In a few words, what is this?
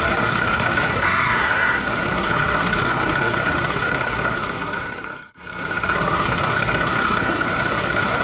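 engine sound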